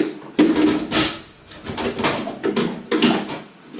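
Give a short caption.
Dishes, metal bowls and pots clattering and knocking as they are set and stacked in a kitchen sink: a long run of irregular clatter.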